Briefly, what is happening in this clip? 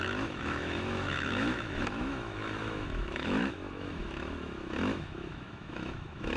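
Racing ATV engine heard close up from the quad itself, revving up and down over and over as the throttle is worked through the trail, with knocks and rattles from the chassis over bumps.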